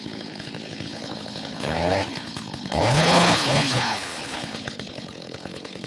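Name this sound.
chainsaw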